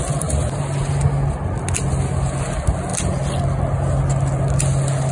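Pruning snips cutting through sweet potato vine stems: several sharp snips a second or more apart, over a steady low hum.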